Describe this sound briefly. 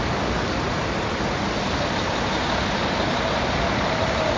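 Diesel engines of intercity coaches running over steady traffic noise.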